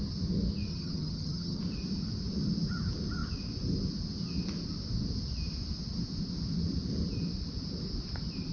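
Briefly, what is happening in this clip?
Summer insect chorus: a steady high drone.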